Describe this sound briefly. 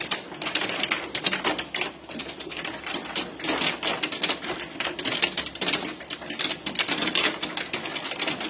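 Heavy hail pelting down: a dense, rapid clatter of hailstones striking hard surfaces, without let-up.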